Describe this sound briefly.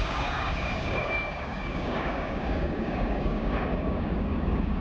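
Garuda Indonesia Airbus A330's twin jet engines running at takeoff thrust as it lifts off and climbs away.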